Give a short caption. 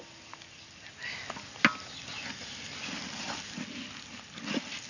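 Rice being stirred and turned with a wooden spatula in a metal pot.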